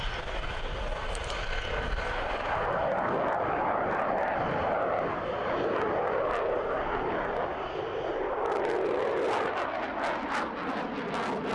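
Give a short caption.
F-16 Fighting Falcon single-engine fighter jet flying a display.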